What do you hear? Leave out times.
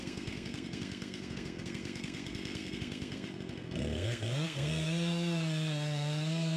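Chainsaw with a 20-inch Stihl light bar and full-skip chisel chain, running on a large dead log.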